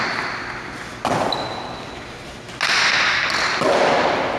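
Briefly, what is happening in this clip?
Jai alai pelota cracking against the walls and floor of a cancha during a rally.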